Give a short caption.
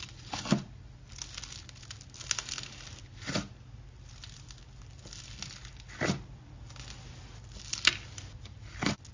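Clear glitter slime pressed and poked by fingers in a plastic jar, giving a series of sharp pops and clicks.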